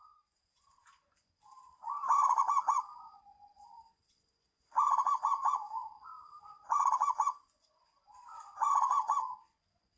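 Zebra dove (perkutut) cooing: four loud phrases of quick, rolling coos, with softer single coos between them.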